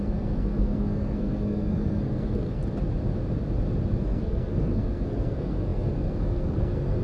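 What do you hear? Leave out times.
Inside the cabin of a Volkswagen GTI hatchback (turbocharged four-cylinder) at full throttle above 200 km/h: a steady engine drone under heavy wind and road rumble.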